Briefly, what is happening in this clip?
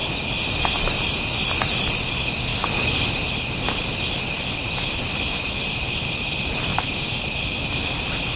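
Crickets chirping steadily.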